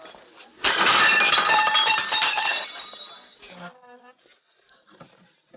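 Glass smashing loudly about half a second in, followed by shards clinking and ringing as it dies away over about two seconds.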